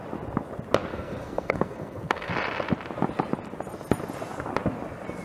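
Many distant fireworks going off across a town at once: a continuous, irregular rumble of bangs and pops, with a few sharper bangs standing out and a crackling hiss about two and a half seconds in.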